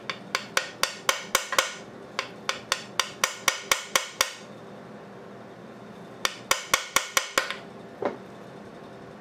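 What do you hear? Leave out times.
A small hammer tapping the lobes on a Tecumseh small engine's crankcase side cover to break it loose from its gasket and seal.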